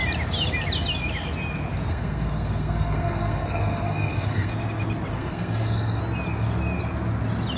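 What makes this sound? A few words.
songbird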